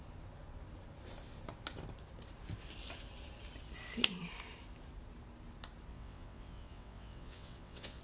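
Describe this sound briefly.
Paper handling on a planner page: a sticker being pressed and rubbed down, with a few light ticks and short papery swishes.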